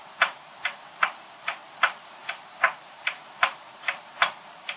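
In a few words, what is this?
ticking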